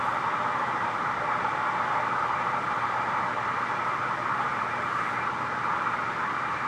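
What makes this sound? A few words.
noise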